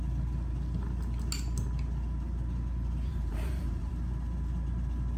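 Forks and spoons clinking against ceramic bowls and plates a few times, over a steady low hum.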